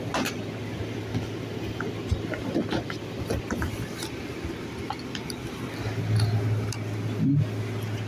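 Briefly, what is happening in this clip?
Handling noise: irregular small clicks and taps.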